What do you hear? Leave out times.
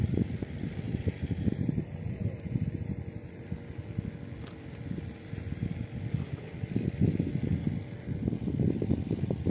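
Wind buffeting the microphone.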